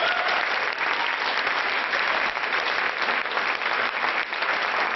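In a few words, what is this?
audience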